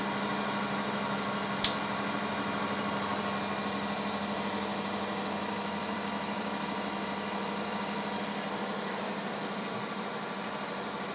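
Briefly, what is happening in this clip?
Electric motor driving a generator rotor at about 750 rpm, running steadily with a hum made of several steady tones.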